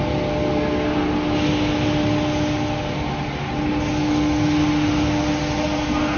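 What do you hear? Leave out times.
Steady whir and hum of a PP/PE yarn take-up winding machine running, rows of motor-driven bobbins spinning, with a constant motor tone through it.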